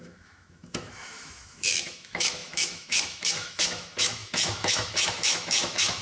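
A self-tapping sheet metal screw being turned by hand into the metal-cased blade-shaft oil seal of a Walker mower deck gearbox. About two seconds in, short grating strokes begin and keep up an even rhythm of about four a second.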